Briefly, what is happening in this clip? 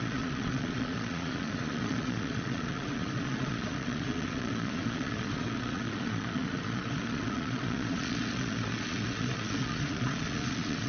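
Steady hum with an even hiss over it, from a kitchen range hood fan running above a gas stove while mackerel fries in a lidded wok.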